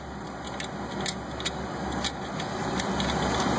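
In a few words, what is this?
wrench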